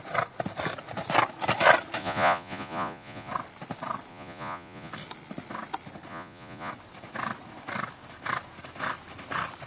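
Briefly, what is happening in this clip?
Hoofbeats of a cantering horse on sand arena footing.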